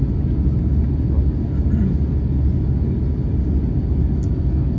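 Steady low rumble inside the cabin of an Airbus A350-900 as it taxis on the ground, its Rolls-Royce Trent XWB engines at idle.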